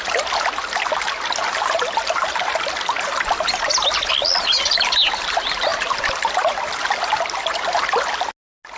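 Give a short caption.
A looped recording of a trickling stream.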